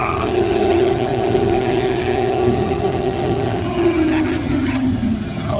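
Shop vacuum running steadily with its hose sealed over a pig's eye socket through a clear tube. About four seconds in it is switched off, and the motor whine falls in pitch as it spins down.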